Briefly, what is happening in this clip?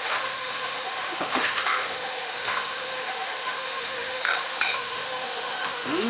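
KitchenAid stand mixer running steadily, its flat beater working stiff chocolate chip cookie dough in the steel bowl, with scattered clicks and knocks.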